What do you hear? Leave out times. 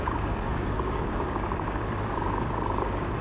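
Heavy truck's diesel engine idling steadily, a low even hum heard from inside the cab.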